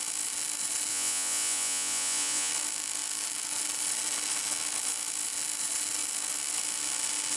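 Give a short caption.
Welding arc of an automatic pipe-welding tractor's wire-fed torch, burning steadily with an even hiss and a steady low hum underneath.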